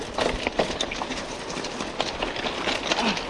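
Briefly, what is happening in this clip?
Hero Octane Springbok 26 mountain bike rolling downhill over loose rocks, tyres crunching over stones and the bike clattering with many irregular knocks.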